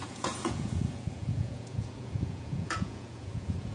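Three sharp clicks from a Parmak Solar Pak 12 electric fence charger just switched on from a 13-volt bench supply: two close together about half a second in, one near three seconds. It is starting to pulse, showing the unit works on good power.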